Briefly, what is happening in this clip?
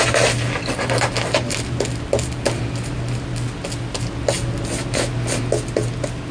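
Semogue 620 boar-bristle shaving brush swirled over a lathered, stubbled face.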